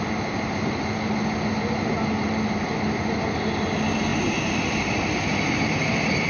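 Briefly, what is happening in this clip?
SA135 diesel railcar, a Stadler Regio-Shuttle RS1, departing.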